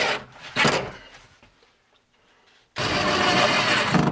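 Power drill driving screws through a metal ball-bearing drawer slide into a wood spacer. There are three runs: a short one at the start, a brief burst about a second in, then a longer run of about a second and a half from about three seconds in.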